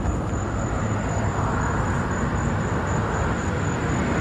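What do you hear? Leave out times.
Insects trilling in the grass: a thin, steady, high trill.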